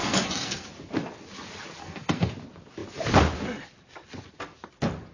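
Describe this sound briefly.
A long series of loud thuds and crashes with breaking sounds, coming in clusters with short quieter gaps between them.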